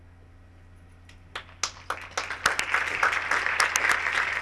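Audience applauding. It starts with a few scattered claps about one and a half seconds in and quickly swells into steady applause.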